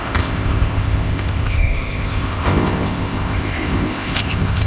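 Street traffic with a steady low engine rumble, and a few short sharp clicks from a wheel clamp being fitted to a parked car's front wheel: two near the start and two near the end.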